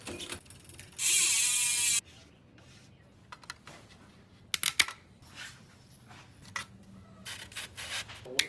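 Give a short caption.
Workshop assembly sounds.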